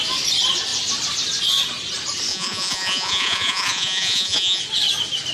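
A dense, continuous chorus of high chirps and twitters from many small caged birds calling at once.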